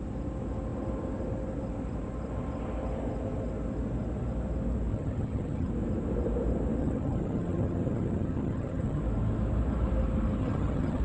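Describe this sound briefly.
Diesel-hauled passenger train drawing near.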